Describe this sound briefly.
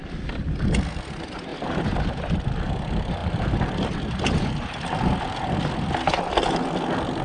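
Mountain bike rolling over slickrock: a steady low tyre rumble with frequent clicks and rattles from the bike.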